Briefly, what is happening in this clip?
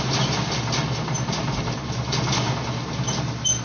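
Dry wood-shavings bedding rustling and crackling under a pet mouse as it shifts about, over a steady low hum.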